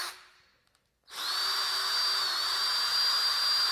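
Cordless drill spinning a stainless engine valve against a Scotch-Brite pad, scrubbing the rust off: a high motor whine over an abrasive hiss. It stops just after the start, is quiet for about a second, then runs again for nearly three seconds and stops near the end.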